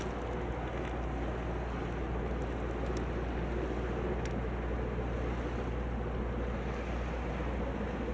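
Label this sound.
ship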